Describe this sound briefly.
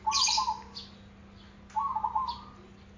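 Zebra dove (perkutut) cooing.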